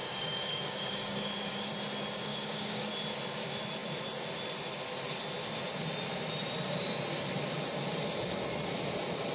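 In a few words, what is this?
turboprop engine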